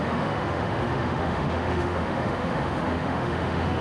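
East Midlands Railway Regional diesel multiple unit idling at the platform: a steady, unchanging low engine drone.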